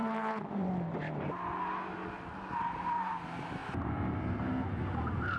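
Rally cars on a tight slalom course: engines revving hard, the pitch falling as one lifts off, and tyres squealing briefly through the turns. The sound shifts abruptly between cars and breaks off suddenly near the end.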